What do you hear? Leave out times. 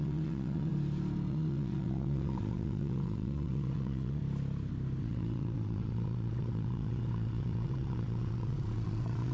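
Small outboard motor running steadily, driving an inflatable dinghy across the water, over a hiss of water and wind.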